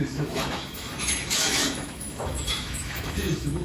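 Voices of people talking in the background, with a brief noisy clatter about one and a half seconds in.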